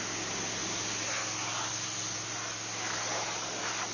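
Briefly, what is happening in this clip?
Pressure washer running steadily: an engine's constant low hum under the hiss of high-pressure water spraying onto concrete.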